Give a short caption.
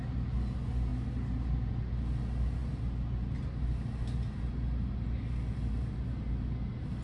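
Inside a moving commuter train car: a steady low rumble from the wheels on the rails.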